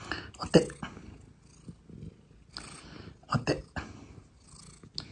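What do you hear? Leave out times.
A tabby cat purring while it nuzzles and sniffs at a person's hand, with soft clicks and rustles of fur against skin.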